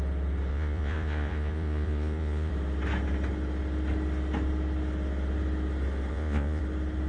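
Excavator's diesel engine running steadily, with a few short knocks about halfway through and near the end.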